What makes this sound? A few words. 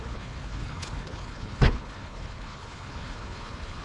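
door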